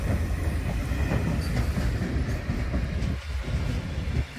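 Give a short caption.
Freight train of lignite-dust silo wagons rolling past close by.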